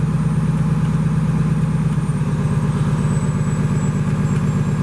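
Cummins ISC inline-six diesel engine of a Freightliner M2 106 truck idling steadily at about 1,000 rpm as it comes up to speed after start-up, heard from inside the cab.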